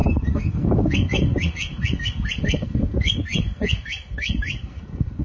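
A shepherd's whistle commanding a working sheepdog: quick runs of short rising whistled notes, about six a second, repeated in several bursts. Heavy wind rumbles on the microphone underneath.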